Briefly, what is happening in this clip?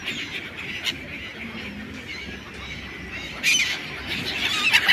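A flock of gulls calling over the water.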